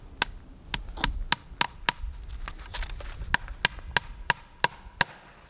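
Hammer blows on a wooden fence post, about three sharp strikes a second, fastening barbed wire to the post. The hammering stops about a second before the end.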